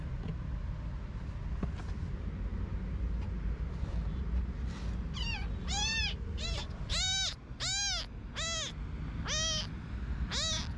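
Tiny tabby kitten crying as it is pulled from the cat house and held up: a quick series of eight or nine high-pitched mews, each rising and falling, starting about five seconds in. These are the distress cries of a weak, motherless kitten being handled.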